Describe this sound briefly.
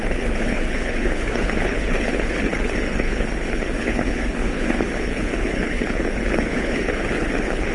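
Steady hiss and crackle of an old 1930s optical film soundtrack, with scattered faint clicks and no other sound standing out.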